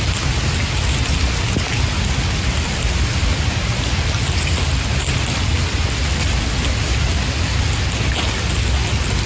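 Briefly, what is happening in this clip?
Steady rain falling and pattering on surfaces.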